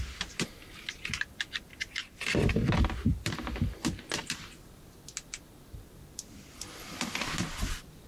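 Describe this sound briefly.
Gear being handled inside a small plywood camper shell: scattered clicks and knocks with a few heavier thuds as things are moved and set down on the wooden shelf and a cable is handled.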